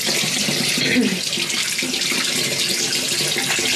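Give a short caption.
Bathroom sink tap running steadily, water splashing into the basin.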